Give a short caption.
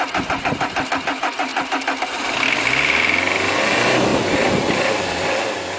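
Peugeot 306 1.9 four-cylinder turbo diesel being cranked by the starter.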